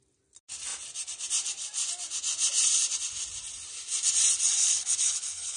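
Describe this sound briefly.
Pressure cooker on a charcoal coal pot hissing.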